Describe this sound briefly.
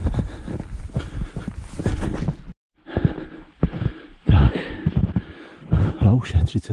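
A runner's footsteps on a snowy trail in a quick, steady rhythm, with his breathing.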